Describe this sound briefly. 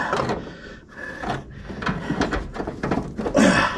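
Scraping, rustling and irregular knocks of a car's heater box assembly being shifted and pushed into place behind the dashboard, with wiring moved aside.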